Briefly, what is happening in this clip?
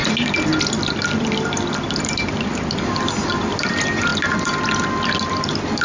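Water trickling and dripping from the spouts of an electric pet drinking fountain into its bowl, many small irregular drips, with a faint low steady hum beneath.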